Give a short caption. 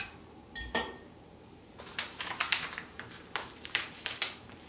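Wire whisk beating and scraping in a ceramic mixing bowl in quick strokes, with the crinkle of a plastic glove working crumbly dough.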